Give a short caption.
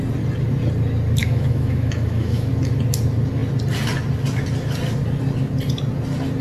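Close-miked chewing and wet mouth sounds of someone eating shrimp, with scattered soft smacks and clicks, over a steady low hum.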